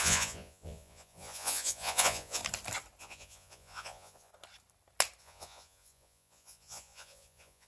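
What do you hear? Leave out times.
Crinkling and rustling of plastic-and-card hair-extension packages being handled.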